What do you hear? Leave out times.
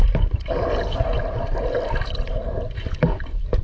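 Underwater sound through an action camera's housing: water gurgling and swishing, with many scattered sharp clicks.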